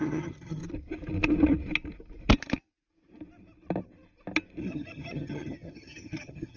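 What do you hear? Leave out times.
Shotgun blasts during a duck hunt.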